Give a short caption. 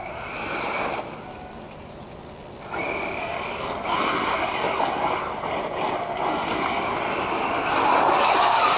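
Electric 1/8-scale RC truck with a Castle Sidewinder 8th 2200 kV brushless combo running on a gravel driveway: a high motor whine over tyres scattering gravel.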